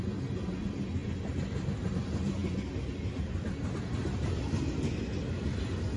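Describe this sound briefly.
Ethanol tank cars of a CSX freight train rolling past close by.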